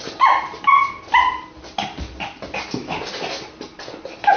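A dog barking: three short, high barks about half a second apart, then one more near the end, with scattered taps and knocks on the floor in between.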